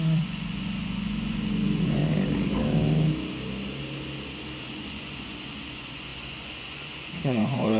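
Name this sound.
humming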